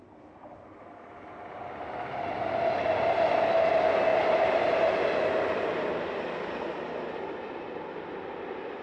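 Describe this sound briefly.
Two InterCity 125 (HST) trains with class 43 diesel power cars passing each other at speed.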